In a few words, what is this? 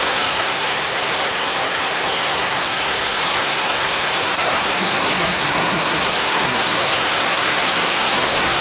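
rain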